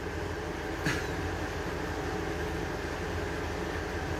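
Cat purring in a steady, evenly pulsing low rumble while kittens nurse, with one short soft noise about a second in.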